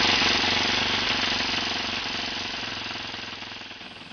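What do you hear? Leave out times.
Motorcycle engine running as it is ridden along a road, with a fast pulsing beat.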